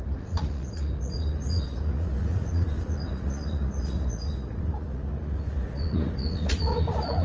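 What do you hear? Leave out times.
Domestic chickens calling in a pen.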